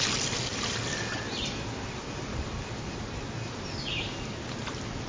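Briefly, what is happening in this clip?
Water poured from a jug into a small plastic tub under a hive-stand leg, filling an ant moat.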